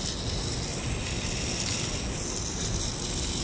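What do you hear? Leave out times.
Battery-powered Plarail toy train running around its plastic track: a steady hiss with a few faint, irregular clicks, over a low outdoor rumble.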